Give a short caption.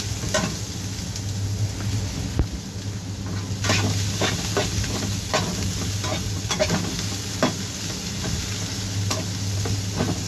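Sliced onions sizzling in a frying pan while a spatula stirs and scrapes them, with frequent clicks of the spatula against the pan.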